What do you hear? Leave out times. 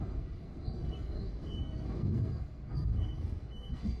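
Inside a Bombardier MultiLevel commuter coach running at speed: a steady rumble of wheels on rail, with a string of short high squeaks and a few heavy low jolts. The rider thinks the squeaking comes from the joint between the cab car and the car behind it.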